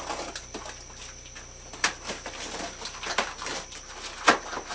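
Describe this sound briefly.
Cardboard shipping box being opened by hand: scraping and rustling of cardboard and tape with many sharp taps and knocks.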